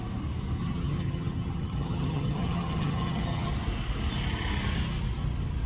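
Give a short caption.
Road noise of a car heard from inside the cabin while driving at low speed: a steady low rumble of engine and tyres on pavement.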